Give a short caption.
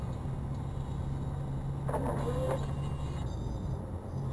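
A car being driven, heard from inside the cabin: a steady engine hum with road noise.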